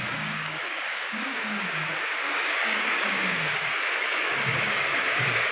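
Heavy tropical rain pouring onto a flooded concrete yard and tiled roofs: a dense, steady hiss, with faint low tones beneath it. The sound cuts out completely for a moment near the end.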